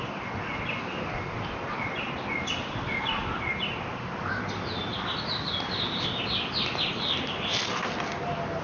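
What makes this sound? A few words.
bird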